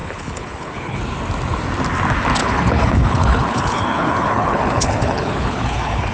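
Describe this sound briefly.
Car traffic on a city street, with wind on the microphone.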